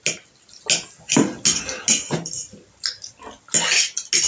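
Close-up eating sounds of two people eating chow mein noodles: chewing and slurping, heard as a string of about eight short sharp sounds with brief pauses between them.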